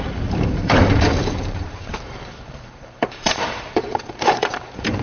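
Loose metal lathe tools clinking and clattering as they are handled and sorted, with a knock about a second in and one sharp, ringing clink about three and a half seconds in, the loudest; the lathe itself is not running.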